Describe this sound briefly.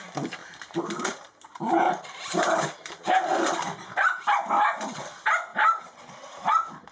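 Small shaggy dogs barking in short, repeated bursts at a light-up remote-control toy car.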